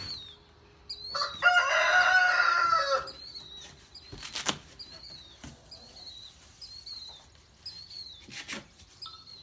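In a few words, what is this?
rooster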